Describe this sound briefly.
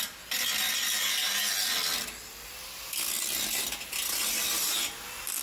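Handheld angle grinder cutting into a light steel roof-truss frame: a loud, hissing grind that stops and starts again many times.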